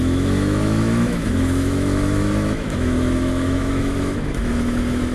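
TVS Apache RTR 200's single-cylinder engine and exhaust accelerating through the gears: the revs climb, then drop sharply at each of three upshifts, about a second and a half apart, before holding steady.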